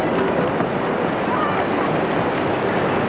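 Wind buffeting the microphone over waves washing on a beach: a steady rush of noise.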